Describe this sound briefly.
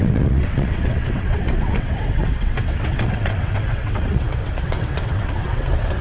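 Miniature park train's open riding cars rolling along narrow-gauge track: a steady low rumble with scattered clicks of the wheels on the rails.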